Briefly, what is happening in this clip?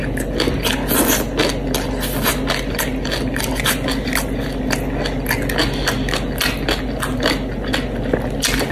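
A mouthful of shrimp taco in a crisp-fried low-carb tortilla shell being chewed: irregular crunches.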